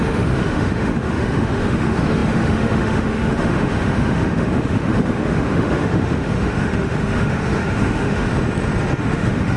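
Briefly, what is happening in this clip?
Wind rushing over the microphone of a Honda Hornet 600 motorcycle at steady highway cruising speed, with the inline-four engine's steady drone underneath.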